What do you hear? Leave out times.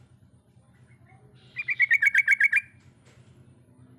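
Yellow-vented bulbul calling.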